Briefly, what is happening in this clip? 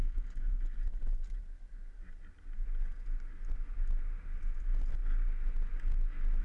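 Mountain bike descending a dirt and gravel trail, heard from a helmet-mounted camera: heavy wind buffeting on the microphone, with a steady rush of tyres on dirt and frequent clicks and rattles as the bike runs over rough ground.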